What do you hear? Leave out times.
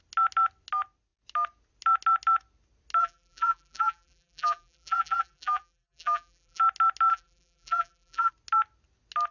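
Touch-tone (DTMF) telephone keypad tones: many short dialling beeps in quick runs, each beep two tones sounding together, with brief pauses between runs as digits are keyed in.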